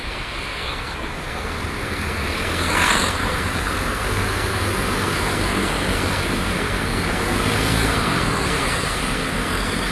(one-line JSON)
{"title": "中山區聚盛里, Taipei City - Walking through the road", "date": "2014-04-03 11:25:00", "description": "Walking through the streets, Traffic Sound, Walking towards the north direction", "latitude": "25.06", "longitude": "121.53", "altitude": "23", "timezone": "Asia/Taipei"}